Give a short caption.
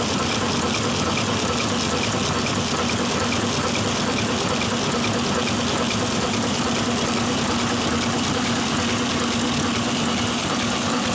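Packaging machine fitted with a thermal transfer coder running steadily at high speed.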